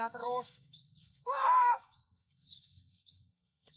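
A small bird chirping over and over, short high calls that each fall in pitch, about two a second. A person's voice sounds briefly at first, then one loud cry about a second in.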